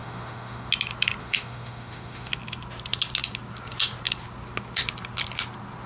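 Grey LEGO plates being pressed together by hand: a series of sharp plastic clicks and snaps in small clusters, the loudest about three and a half and four and a half seconds in.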